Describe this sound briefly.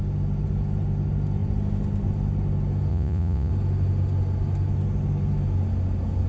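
A vehicle's engine and tyre noise heard from inside the cabin while driving: a steady low rumble.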